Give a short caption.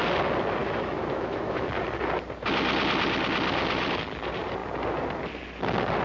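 Machine-gun fire in long bursts broken by short pauses, over a steady low hum from the old film soundtrack.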